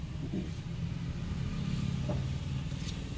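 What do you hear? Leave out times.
Steady low hum of a running motor, with a few faint ticks.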